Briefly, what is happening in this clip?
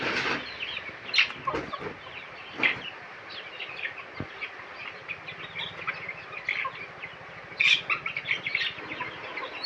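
A flock of month-old sonali chickens cheeping in a busy chatter of short high calls as they crowd to be fed, with some clucking and a few sudden short bursts of wing flapping.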